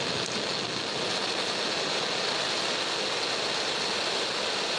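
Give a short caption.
Handheld gas blowtorch on a blue screw-on cartridge burning with a steady hiss as its flame is played over wood.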